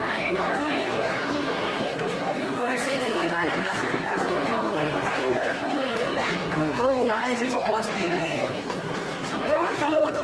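Many voices talking at once in a busy room: steady overlapping chatter with no single speaker standing out.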